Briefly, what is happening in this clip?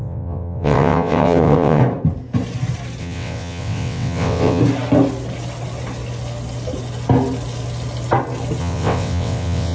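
A metal baking pan clatters and knocks against a stainless steel sink.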